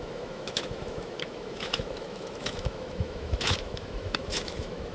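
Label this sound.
footsteps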